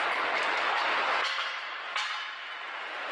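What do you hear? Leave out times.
Engine assembly-line factory noise.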